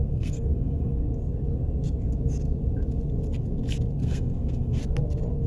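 Hands rubbing facial cleanser over the skin: faint, short scratchy swishes at irregular intervals over a steady low background noise.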